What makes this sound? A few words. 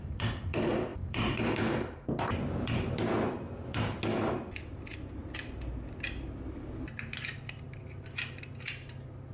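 hacksaw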